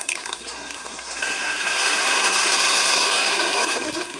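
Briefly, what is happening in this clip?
Keurig K-Duo Plus single-serve brewer running an 8-ounce brew.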